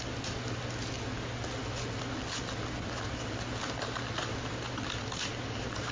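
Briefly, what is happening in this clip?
Toy blind-box packaging handled and torn open: a cardboard box pried apart and a foil wrapper bag ripped and crumpled by hand, giving a dense run of irregular crinkles, crackles and tearing.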